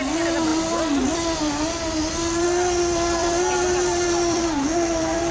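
Small electric motor of a toy motorboat whining at a steady high pitch, dipping briefly in pitch a few times, with a fainter second whine wavering above it.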